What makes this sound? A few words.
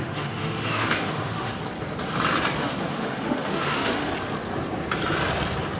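lawn mower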